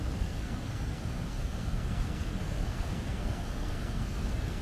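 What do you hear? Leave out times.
The River Braan's waterfall and rapids rushing steadily over rocks, a continuous loud wash of water.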